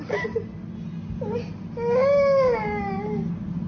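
Toddler crying: a few short sobs, then one longer wail about two seconds in that falls in pitch. A steady low hum runs underneath.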